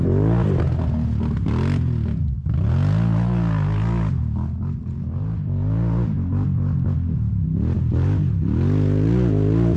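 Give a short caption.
Can-Am Renegade ATV's V-twin engine revving hard as it is ridden, the pitch climbing and falling again and again as the throttle opens and closes, with brief drops between pulls.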